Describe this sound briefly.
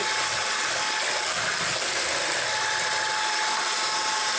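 A whisk beating batter in a stainless steel bowl.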